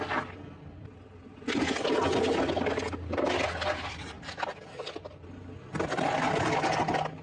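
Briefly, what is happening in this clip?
Car tyre slowly rolling over and crushing objects on concrete, crunching and crackling in four bursts.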